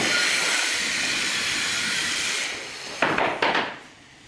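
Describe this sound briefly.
A hammer tapping laminate flooring planks to knock their joints together, in quick runs of sharp taps, over a steady hiss that lasts for long stretches.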